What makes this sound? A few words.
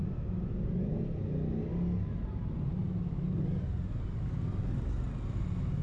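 motorcycle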